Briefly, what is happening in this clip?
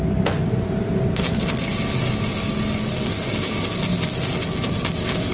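MIG welder's short-circuit arc crackling and buzzing steadily as the wire feeds into the weld, with the wire feed speed turned up a little. The sharper hiss of the arc thins out and comes back a few times.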